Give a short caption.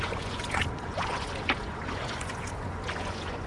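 Kayak paddling on calm water: paddle blades dipping and splashing, water dripping and trickling in many small irregular ticks.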